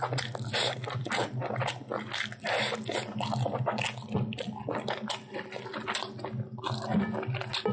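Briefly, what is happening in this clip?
Close-miked eating sounds: biting into and chewing chicken, rice and long beans with greens, eaten by hand, with crunching and many small irregular clicks.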